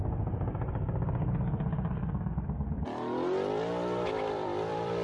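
Twin-turbo 5.0 Coyote V8 of a 2019 Mustang GT launching on a drag strip. First comes a close, rapidly pulsing, muffled-sounding engine note at high revs as the car leaves the line with its rear tyres spinning. About three seconds in, the engine's pitch rises and then holds as the car pulls away down the track.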